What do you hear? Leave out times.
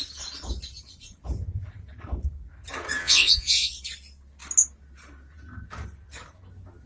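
Newly hatched nestling chicks giving short, scratchy, high-pitched begging calls, about a dozen at irregular intervals.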